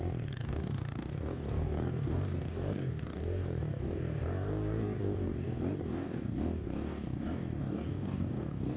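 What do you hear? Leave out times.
Dirt bike engine running under way, its pitch rising and falling with the throttle.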